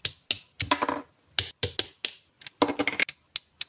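Hobby side-cutter nippers snipping plastic model-kit parts off the sprue, a rapid series of sharp plastic clicks, with short bursts of plastic parts rattling in the hand about one second and three seconds in.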